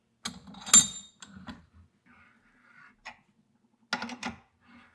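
Metal clinks and rattles of a hand reamer and tools being worked into a new kingpin bushing of an early Ford spindle, with one sharp ringing clink about a second in and a quick run of clicks near the end.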